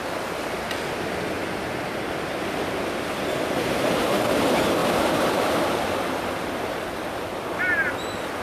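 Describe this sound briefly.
Sea waves washing and breaking over a low rock, surging and ebbing in slow swells.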